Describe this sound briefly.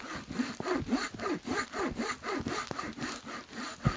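Folding hand saw cutting through a fallen log in quick, steady back-and-forth strokes.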